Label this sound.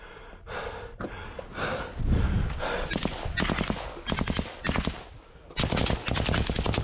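gunfire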